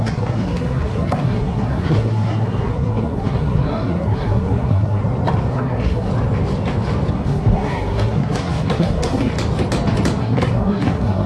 Berkeley Marina - adventure park for kids
Berkeley, CA, USA, 16 November 2010, ~03:00